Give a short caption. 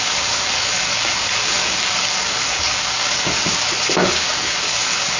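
Two pork chops frying in a cast iron skillet, a steady sizzle.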